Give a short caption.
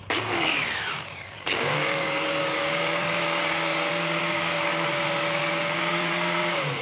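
Electric angle grinder fitted with a buffing wheel running, polishing a rusty steel spanner held against the wheel. The motor whine is steady, winding down and speeding back up several times.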